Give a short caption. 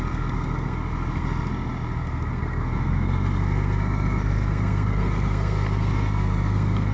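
Diesel engine of heavy earthmoving machinery running steadily.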